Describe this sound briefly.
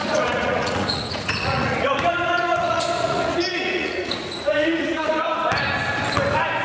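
Basketball being dribbled on a gym floor during a game, with players' voices echoing in a large hall.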